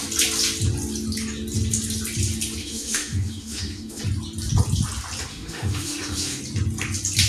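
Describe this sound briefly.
Water splashing and trickling as a dog is washed by hand: a scoop of water poured over a wet Japanese Spitz and hands working water through its coat, the water running off onto the floor in uneven splashes.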